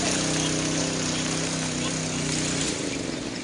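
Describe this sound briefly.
An engine running steadily close by.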